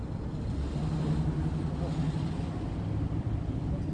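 Street traffic: a motor vehicle's engine hum comes up about a second in and fades out near the three-second mark, over general road noise.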